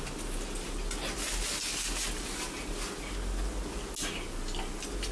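Eating at a table: a few soft rustles and rubs of hands, napkin and food, and one sharp click about four seconds in, over a low steady hum.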